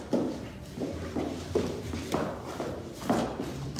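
Dance steps on a wooden floor: about five sharp, unevenly spaced taps of high heels and shoes as a couple moves together.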